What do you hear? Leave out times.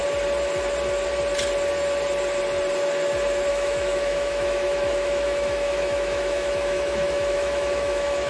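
TIG welding on steel tubing: a steady hum from the welding set with the arc burning, and a few faint clicks.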